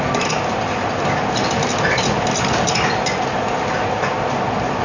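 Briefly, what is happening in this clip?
Inside a Scania K320UB city bus on the move: steady engine and road noise, with frequent light rattles and clinks throughout.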